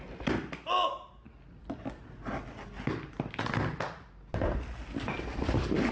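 A knife cutting through the plastic strapping and packing tape of a cardboard box, giving several sharp snaps, then the cardboard flaps and plastic wrapping rustling as the box is pulled open from about four and a half seconds in.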